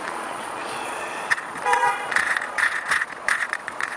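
Bicycle basket and clip-on camera stand rattling and knocking over a rough road surface, the shaking the rider mentions, with a dense run of sharp knocks in the second half. A vehicle horn gives a short toot about two seconds in.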